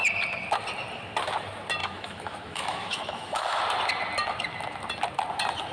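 Rackets striking a feather shuttlecock back and forth in a fast doubles rally: sharp hits in quick succession, with short squeaks of shoes on the court.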